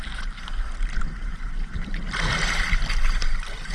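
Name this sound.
scuba bubbles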